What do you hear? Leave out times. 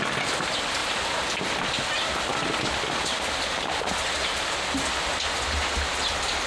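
Steady rain falling on surfaces.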